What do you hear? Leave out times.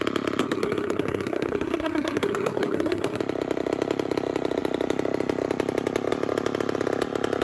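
Homelite 700G gear-drive chainsaw idling steadily, nothing being cut. Its single-cylinder two-stroke engine runs at an even speed throughout.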